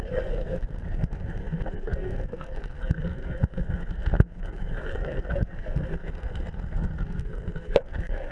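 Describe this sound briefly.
Steady muffled underwater noise picked up through a camera housing, with the drone of boat engines carrying through the water.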